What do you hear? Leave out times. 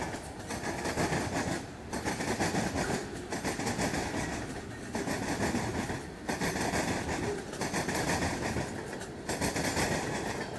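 Norfolk Southern mixed freight train's cars (tank cars and covered hoppers) rolling past: steel wheels clacking rhythmically over rail joints over a steady rolling rumble.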